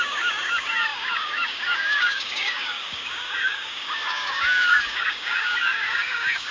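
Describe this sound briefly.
A flock of birds calling at once: many short, overlapping honking calls, moderately faint, keeping up throughout.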